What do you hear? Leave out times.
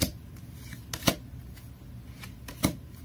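Tarot cards being shuffled and handled by hand: a few short, sharp card snaps.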